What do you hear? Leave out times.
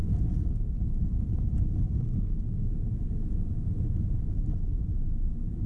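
Steady low rumble of a car driving on a city street, tyre and engine noise heard from inside the cabin.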